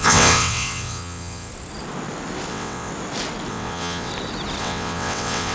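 A single sharp crash about a third of a second in that rings out briefly, followed by a faint steady hiss.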